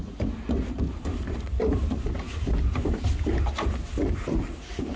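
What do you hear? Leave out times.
Footsteps on a wooden boardwalk: shoes knocking on the planks in an irregular walking rhythm, over a low rumble on the microphone.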